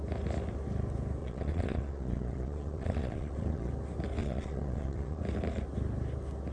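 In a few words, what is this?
cat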